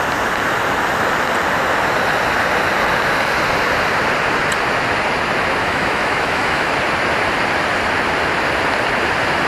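Running water rushing steadily, an even, unbroken hiss.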